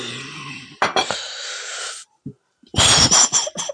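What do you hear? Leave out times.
A man breathing out hard and gasping after downing neat vodka.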